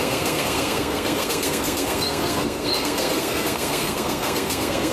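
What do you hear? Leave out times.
Interior sound of an R142A subway car running at speed on elevated track: steady wheel-on-rail noise with a light clickety-clack from the rails.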